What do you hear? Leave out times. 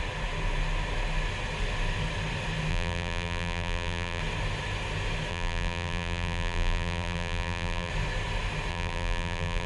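Fighter jet's engine running steadily while taxiing, a constant loud rumble with a steady whine, heard from inside the closed cockpit.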